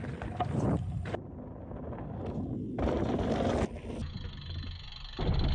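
Electric mountain bike's tyres rolling and crunching over a rocky dirt trail, the sound changing abruptly several times as the shots cut.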